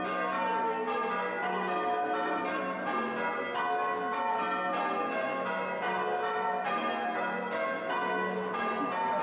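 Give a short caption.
Peal of church tower bells being rung in changes: a steady, unbroken stream of overlapping bell strokes at a fairly even pace.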